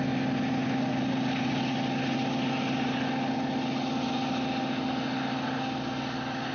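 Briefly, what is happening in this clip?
Diesel engine of an LIRR DM30AC locomotive running under load as the train pulls away, a steady drone that gradually fades.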